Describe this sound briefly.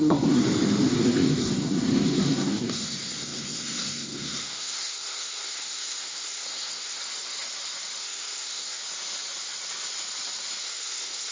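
Plasma cutter cutting steel C-channel.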